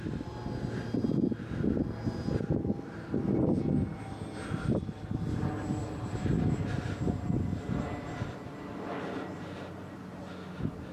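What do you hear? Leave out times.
Electric motor and propeller of a Dynam Beaver RC model plane flying overhead: a faint, steady whine.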